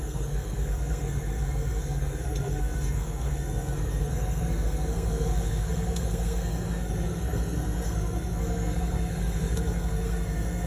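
Steady low rumble of diesel construction machinery running during a concrete pour: the concrete pump truck and a ride-on laser screed at work.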